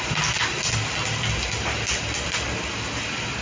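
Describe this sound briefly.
Finely chopped garlic and a piece of cinnamon frying in hot oil in a kadhai: a quiet steady sizzle with scattered crackles.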